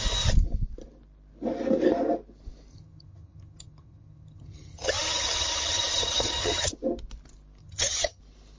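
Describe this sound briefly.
Power drill boring pilot holes through a black plastic project enclosure.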